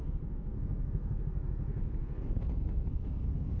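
Motorcycle engine running steadily under way, heard from the rider's helmet as a low rumble.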